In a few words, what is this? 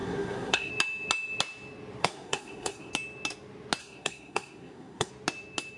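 knife tapping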